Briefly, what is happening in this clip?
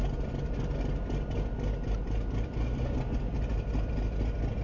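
Cirrus SR22's six-cylinder Continental piston engine being started after priming.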